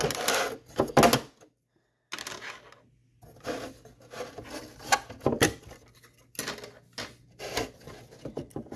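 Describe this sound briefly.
Tech Deck fingerboard rolling and scraping across a tabletop and ramps, broken by many sharp clacks of the board popping, landing and grinding, along with ramp pieces being handled. It comes in stretches of rolling noise and clicks with a couple of brief pauses.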